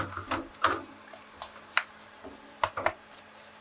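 Frozen rabbit hides being handled in a freezer's wire basket: scattered knocks and clicks with some rustling, the sharpest about two seconds in.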